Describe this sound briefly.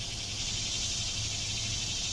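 Mountain stream running: a steady rush of water.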